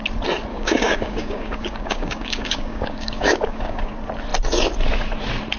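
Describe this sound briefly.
Close-miked eating: irregular bites, crunches and wet chewing clicks as glazed meat is bitten and chewed, over a faint steady low hum.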